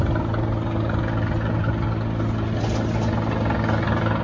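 Military helicopter hovering, its rotor and engine making a steady, even drone.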